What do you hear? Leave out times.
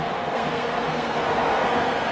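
Steady crowd noise from the stands of a football stadium, an even wash of many voices that slowly gets quieter.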